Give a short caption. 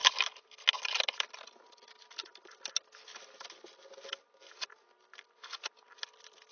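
Cardboard shipping boxes and plastic-wrapped items being handled while packing orders: irregular rustling, crinkling and light knocks.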